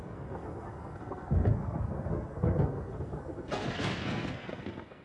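Thunder rumbling in several low rolls, then a louder hissing rush about three and a half seconds in and a short burst near the end.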